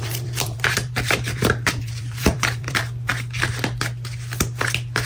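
A deck of cards being shuffled and handled by hand: a run of irregular light clicks and snaps, over a steady low hum.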